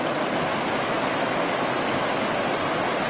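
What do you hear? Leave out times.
Rocky stream rushing over stones: a steady, even rush of water.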